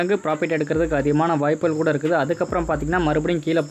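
A voice talking without pause, with a faint steady high-pitched whine underneath.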